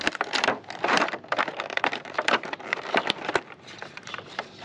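Handling noise from an unboxing: irregular rustling and crackling of packaging material, mixed with sharp clicks and taps.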